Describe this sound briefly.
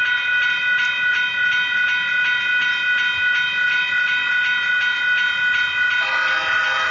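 Train horn sounding in one long, steady blast.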